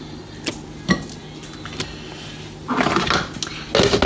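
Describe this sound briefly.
A metal spoon tapping and scraping against a plastic food processor bowl as roasted red peppers and chili are spooned in, with scattered sharp clicks over a faint steady hum.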